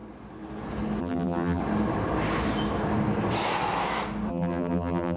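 Diesel-electric freight locomotives passing close by: a steady engine hum over the rumble of the train rolling on the rails, with two brief bursts of hiss midway. The engine hum fades near the end as the loaded freight cars follow.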